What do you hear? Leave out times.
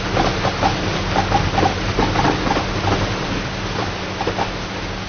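Guinea pig chattering contentedly in soft, short "hoyo hoyo" notes, a loose string of little blips while it is being stroked.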